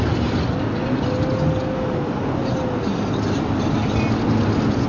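Steady road and engine noise heard inside a vehicle cabin cruising at highway speed, with a faint whine that rises and falls about a second in.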